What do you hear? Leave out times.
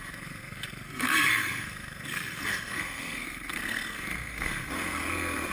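Dirt bike engine heard on board, running and revving up and down in several surges as the bike rides through snow.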